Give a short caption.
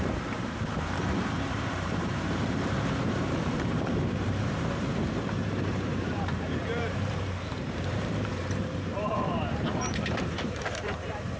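Lifted Jeep Wrangler TJ's engine running at low revs as it crawls up a steep rock slab, under heavy wind noise on the microphone.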